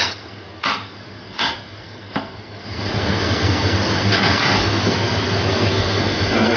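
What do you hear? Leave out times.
A 3 kg forged-steel butcher's axe chopping a cut of beef on a wooden chopping block.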